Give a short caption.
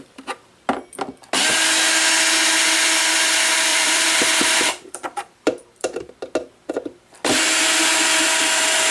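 Cordless drill/driver backing out four screws, one after another.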